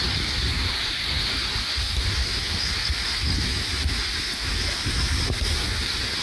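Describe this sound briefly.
Outdoor rural ambience: wind rumbling on the microphone.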